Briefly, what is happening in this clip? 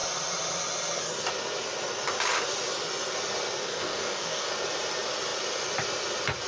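Two runs of short, sharp metallic taps at a bench vise.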